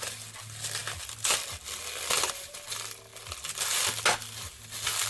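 Plastic bubble wrap crinkling and crackling as it is pulled away from a cylinder head, with four sharper cracks spread through.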